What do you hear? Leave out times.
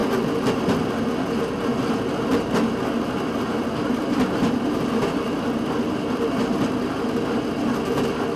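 Small engine of a railroad motorcar (speeder) running steadily as the car rolls along the track, heard from on board.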